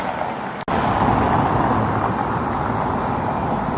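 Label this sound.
street traffic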